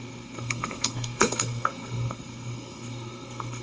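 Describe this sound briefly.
Computer keyboard keystrokes in scattered short bursts of clicks, as text is copied and entered between windows.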